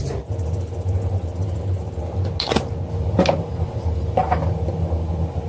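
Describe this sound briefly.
About half a dozen faint, sharp clicks and taps of metal kitchen tongs and tableware being handled on a countertop, over a low steady hum.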